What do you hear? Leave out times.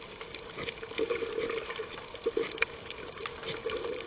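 Underwater sound picked up by a submerged camera over a coral reef: a steady rushing water noise, sprinkled with many small clicks.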